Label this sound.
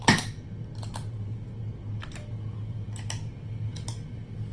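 pedal footswitch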